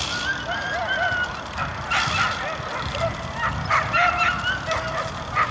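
Whippets shut in the racing starting boxes yelping and whining with excitement, many short high wavering cries overlapping, waiting for the release.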